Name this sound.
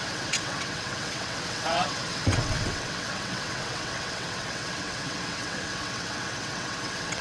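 engine cranking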